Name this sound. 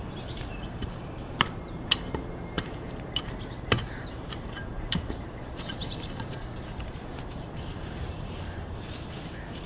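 bird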